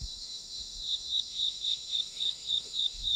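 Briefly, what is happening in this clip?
Insects trill in a steady high-pitched chorus.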